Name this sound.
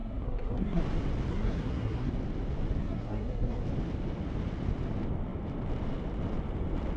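wind noise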